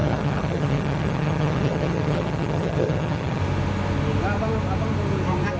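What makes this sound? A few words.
crowd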